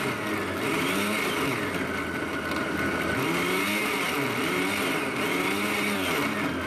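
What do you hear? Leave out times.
Countertop blender motor running at speed, puréeing garlic, onion, parsley and dill with water.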